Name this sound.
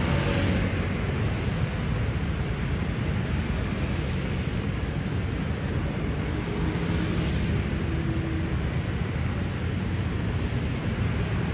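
road traffic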